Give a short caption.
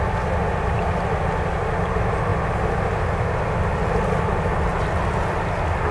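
Large bulk carrier's engine and propeller making a steady low rumble with a faint hum as the ship passes close by.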